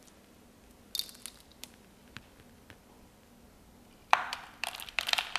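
Expanded clay pebbles (LECA) clicking and rattling against each other and the pots as a begonia's pebble-packed root ball is lifted and moved. A few single clicks about half a second in, then a dense clatter from about four seconds in.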